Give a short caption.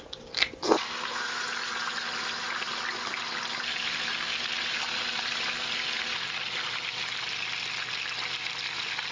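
Close chewing and crunching as fried tilapia and rice are eaten by hand, with scattered mouth clicks.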